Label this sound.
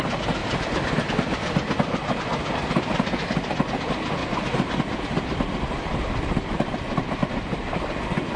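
train wheels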